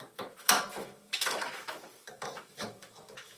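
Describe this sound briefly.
Plumbing work on PEX water lines.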